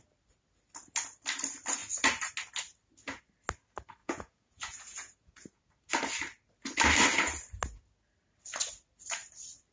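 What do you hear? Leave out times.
Cat scratching and pawing at the plastic grid of an empty litter tray.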